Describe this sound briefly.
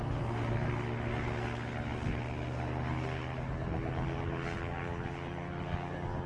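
Magni gyroplane's propeller engine running steadily.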